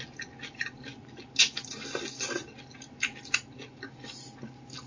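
Close-miked eating of mie goreng noodles in meatball soup: wet chewing and lip smacks with a few short slurps of noodle strands, loudest about one and a half seconds in and again around three and a half seconds.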